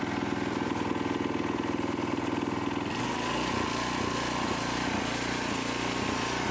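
Tecumseh 6 hp OHV single-cylinder engine on a Craftsman tiller running steadily just after starting on one pull, freshly rebuilt with a new camshaft and flywheel key. Its note changes about halfway through.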